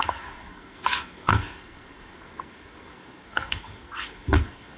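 Computer mouse clicking at a desk: a few faint, short clicks at irregular intervals, with quiet between them.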